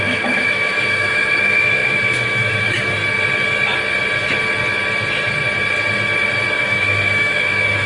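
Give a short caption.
A steady high-pitched whine over a low, wavering hum.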